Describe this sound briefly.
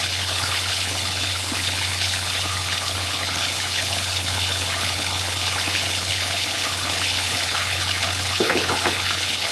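Battered chicken pieces deep-frying in hot oil in an aluminium wok: a steady sizzle, over a low steady hum.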